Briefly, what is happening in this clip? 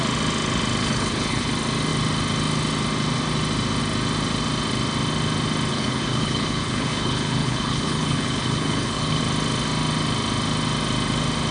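An engine idling steadily, an even hum that holds the same speed throughout.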